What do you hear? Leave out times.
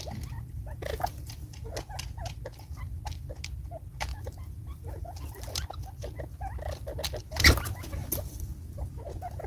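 Francolins pecking seed from a plastic feeder on a tree stump: a faint, irregular run of quick light taps and ticks.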